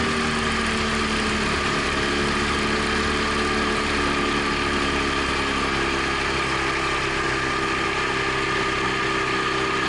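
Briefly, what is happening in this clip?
Outboard motor running steadily as it pushes a small boat along.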